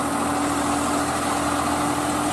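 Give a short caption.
Several diesel tractor engines running together under load as the tractor chain hauls a stuck tractor through deep mud: a steady drone.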